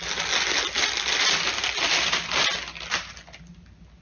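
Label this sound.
plastic bag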